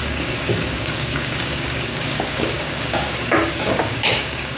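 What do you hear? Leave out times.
Beef chunks frying in soy sauce in a non-stick pan: a steady sizzle.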